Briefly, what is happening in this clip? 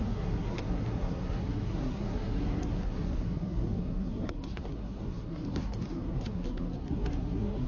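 Loud, steady rumble and roar inside the passenger cabin of a Boeing 767 during its gear-up emergency landing, with a low hum under it and knocks from the handheld camera.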